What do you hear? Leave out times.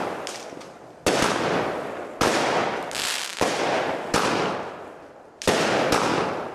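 Maxx Line 'Beyond' 19-shot firework cake firing its last shots.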